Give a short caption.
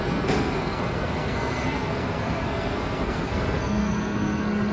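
Steady background noise of a restaurant beside an open kitchen, a ventilation-like hum with no voices.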